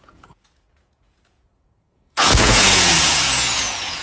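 Angle grinder with a string-and-cone attachment on its head, starting abruptly loud about two seconds in and then running with its pitch falling and its level fading. A few faint handling clicks come first.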